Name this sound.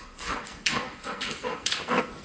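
dog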